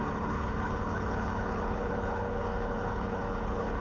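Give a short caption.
Paramotor trike's engine and propeller running steadily in flight.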